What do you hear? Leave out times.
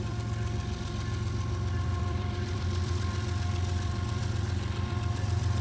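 Freight locomotives led by a GE ES44AC diesel-electric pass close by, their diesel engines running with a steady deep drone and a couple of steady whining tones that come and go above it.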